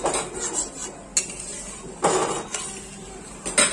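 A spoon stirring curry in a metal pan, scraping and knocking against the pan several times, the loudest knock near the end.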